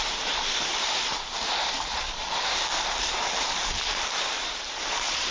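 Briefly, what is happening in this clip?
Footsteps crunching and shuffling through dry fallen leaves, close and continuous.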